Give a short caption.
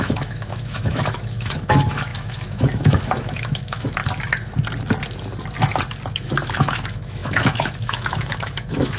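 Gloved hand kneading and squishing marinated goat meat in a glass dish.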